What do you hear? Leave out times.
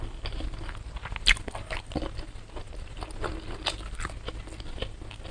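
Close-miked eating.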